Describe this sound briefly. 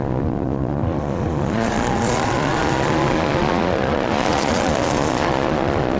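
Several racing road motorcycles on a sand track, engines at high revs, their notes overlapping and rising and falling as the bikes accelerate and pass.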